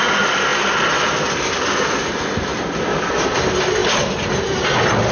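Freight train cars rolling past on steel rails: a steady rumble of wheels on track with some clicking, and a faint wheel squeal coming in near the end.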